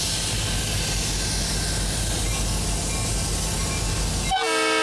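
Ann Arbor Railroad diesel locomotive approaching slowly, with its engine running and a low rumble from the train. About four seconds in it sounds its horn, a steady chord of several notes.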